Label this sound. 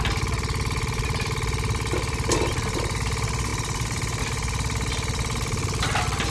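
engine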